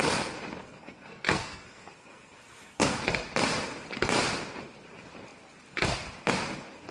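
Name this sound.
fireworks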